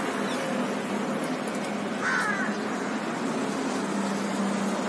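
A single short, harsh bird call about two seconds in, over steady city traffic noise with a low hum.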